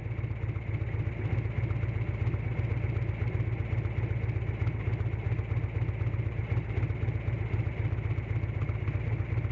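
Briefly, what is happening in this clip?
1991 Harley-Davidson Electra Glide sidecar rig's Evolution V-twin running under way, exhaust through a fish-tail silencer.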